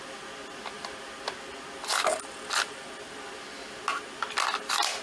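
A T4E HDR paintball revolver and its hard retention holster being handled: a few light clicks, then louder clicking and clatter about one and a half seconds in and again in the last two seconds.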